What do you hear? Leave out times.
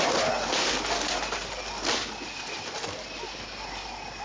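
African elephant chewing on a bark-stripped branch.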